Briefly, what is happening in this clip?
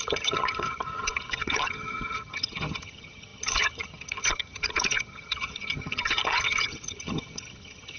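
Seawater sloshing and bubbling close up as the camera goes under the surface and back out, with many sharp pops and crackles.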